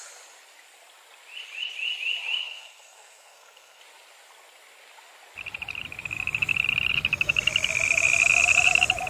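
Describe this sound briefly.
Frogs calling.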